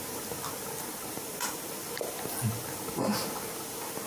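Baby monkey grooming a man's hair: a few faint clicks and one short, high squeak about two seconds in.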